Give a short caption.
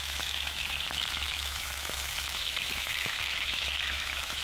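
Venison steaks searing in hot oil in a cast-iron skillet over campfire coals.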